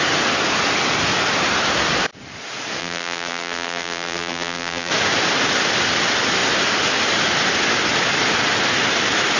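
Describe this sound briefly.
Waterfall: a steady, even rush of falling water.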